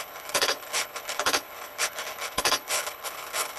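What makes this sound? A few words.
leather stamping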